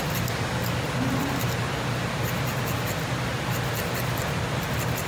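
A barbed felting needle jabbing repeatedly into wool against a felting pad, giving faint, irregular scratchy pokes over a steady low hum.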